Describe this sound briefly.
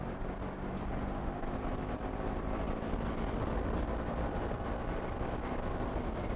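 TVS Apache RR310's single-cylinder engine running steadily as the motorcycle accelerates at highway speed, heard from the rider's position with wind and road noise over the microphone.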